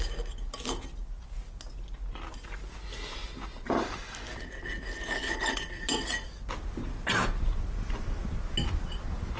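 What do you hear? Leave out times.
Cutlery clinking and scraping on plates and dishes during a meal, with several sharp clinks that ring briefly.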